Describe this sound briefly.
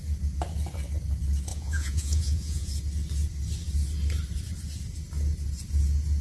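Hands rubbing and handling oiled mulberry-wood spoons: faint rubbing of skin on wood with a few light knocks of wood, over a steady low hum.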